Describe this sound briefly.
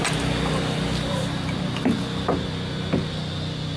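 A steady low mechanical hum.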